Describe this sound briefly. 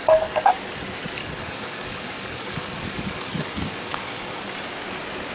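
Steady rain falling.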